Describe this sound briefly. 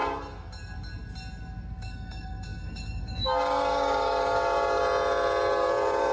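Passenger train's horn sounding the grade-crossing signal: two long blasts, a short one and a final long one, a many-note chord. Under the first two-thirds, the low rumble of the passenger cars rolling past fades out.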